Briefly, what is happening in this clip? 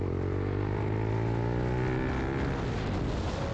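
Faired sport motorcycle's engine running on the move, with wind noise on the bike-mounted microphone.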